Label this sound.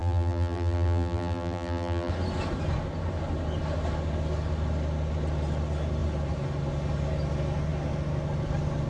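bulldozer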